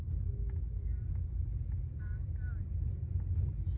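Steady low rumble of a car driving slowly, heard from inside the cabin, with a few faint snatches of voice.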